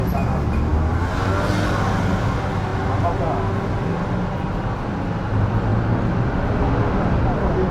Outside the convenience store, Traffic Sound
Sony PCM D50+ Soundman OKM II